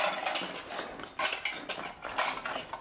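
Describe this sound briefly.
Small hard plastic toy pieces clattering, with many quick clicks and rattles: Lego bricks knocking about in a plastic toy dumpster as it is handled.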